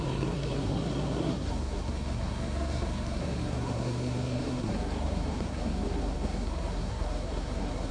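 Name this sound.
motorcycle engine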